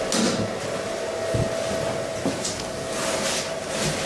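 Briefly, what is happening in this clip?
NAMI Lift platform lift travelling under hold-to-run control: a steady motor hum with scattered clicks and clunks as the platform moves in its enclosed shaft.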